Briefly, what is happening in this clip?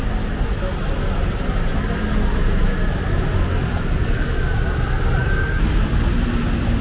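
Steady city street traffic rumble.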